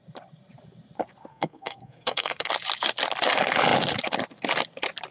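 A few light clicks of cards being handled, then about halfway in the plastic wrapper of a baseball card pack being torn open and crinkled for a couple of seconds.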